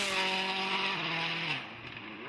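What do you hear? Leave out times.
Citroën C4 WRC rally car's turbocharged four-cylinder engine at high revs as the car passes.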